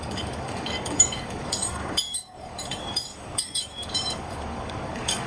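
Scattered light metallic clicks and clinks of stainless-steel sampler fittings being handled and seated as the needle assembly is fitted onto the sampler's shroud.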